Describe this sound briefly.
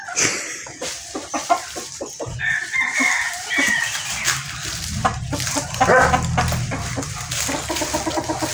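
Chickens clucking, with roosters crowing now and then.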